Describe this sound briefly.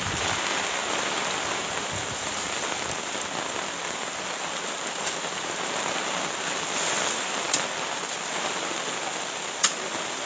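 Steady rain falling on the ground and surroundings.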